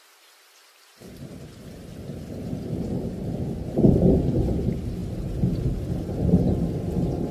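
Rolling thunder in a rainstorm: a low rumble starts suddenly about a second in, builds, is loudest about three and a half seconds in and keeps rumbling, over a faint hiss of rain.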